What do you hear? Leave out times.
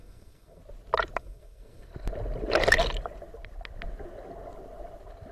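Muffled underwater sound picked up by a submerged camera: a steady murky rush of water with irregular knocks and clatters against the housing.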